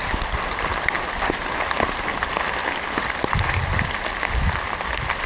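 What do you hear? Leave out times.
Steady, heavy rain hissing, with a few sharp taps of drops striking close by.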